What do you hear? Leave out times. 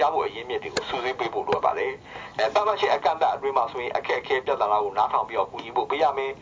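A person speaking continuously, in speech the recogniser could not make out. It is heard through a laptop's speaker as the recorded narration of a slide presentation.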